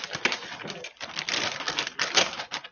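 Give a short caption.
Plastic zip-lock freezer bags crinkling and rustling as they are handled, with rapid clicking from the zipper seals being pressed shut.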